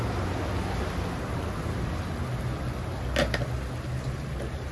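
Steady low rumble, with two quick sharp knocks close together a little past the middle.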